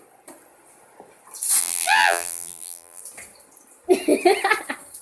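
A person's sudden vocal outburst about two seconds in: a sharp burst of breath noise and a short high cry falling in pitch. A second short outburst of voice follows about four seconds in.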